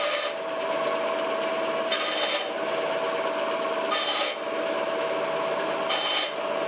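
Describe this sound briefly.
9-inch Task Force band saw running with a steady motor hum while its blade cuts a thin strip of wood in five short cuts, the first test cuts on freshly fitted tires.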